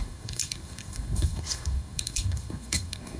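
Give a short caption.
LEGO bricks being handled and pressed together: irregular sharp plastic clicks and snaps.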